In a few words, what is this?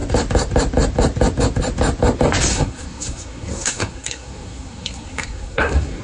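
coloured pencil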